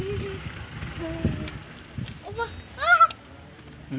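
A cat gives one short, loud meow about three seconds in, the pitch rising and then falling.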